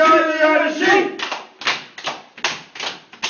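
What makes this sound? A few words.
choir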